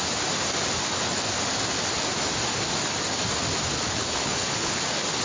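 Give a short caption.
Waterfall and the rocky stream below it rushing, a steady, unbroken noise of falling and tumbling water.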